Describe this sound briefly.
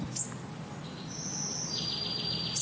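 Small songbirds chirping in a looped nature-ambience track.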